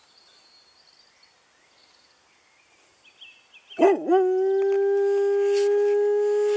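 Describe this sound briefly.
A dog howling.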